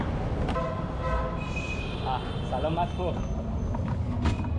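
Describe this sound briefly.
Busy city street noise.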